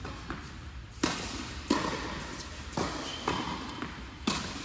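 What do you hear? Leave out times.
Tennis rally in an indoor court hall.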